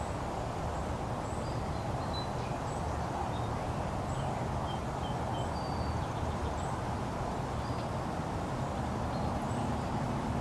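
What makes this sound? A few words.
ambient noise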